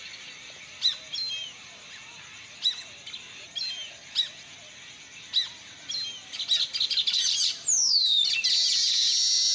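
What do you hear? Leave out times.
Birds chirping.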